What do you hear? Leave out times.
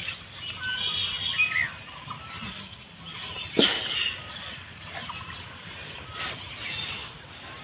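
Birds chirping in short bursts of calls, with scattered sharp clicks.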